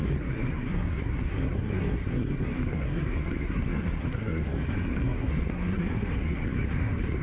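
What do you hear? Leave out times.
Yamaha Ténéré 250 motorcycle cruising steadily on the highway: a low, even rush of wind and road noise with the single-cylinder engine running underneath, without letup.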